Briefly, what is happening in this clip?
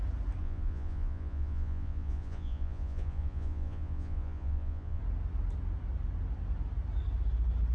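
52-inch Casablanca Four Seasons III ceiling fan running, heard as a steady low rumble of moving air.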